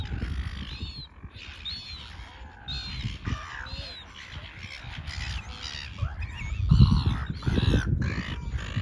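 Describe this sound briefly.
Gulls calling.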